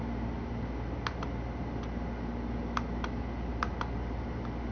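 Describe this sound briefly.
Buttons on a Turnigy ESC program box clicking as they are pressed.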